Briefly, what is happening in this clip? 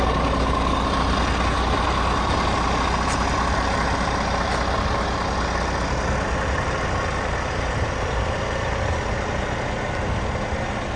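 Scania G440 truck's 13-litre straight-six diesel running steadily, a deep continuous rumble that grows gradually fainter.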